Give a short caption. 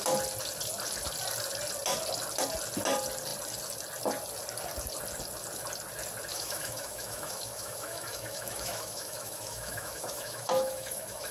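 Pork belly cubes sizzling in oil in a wok, a steady hiss, while a metal spoon stirs them and knocks against the pan about a dozen times with short ringing clinks.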